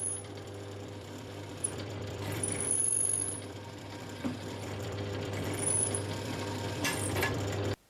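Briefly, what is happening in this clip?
Bench drill press running, its twist bit cutting into the rusty metal head of an old hand drill.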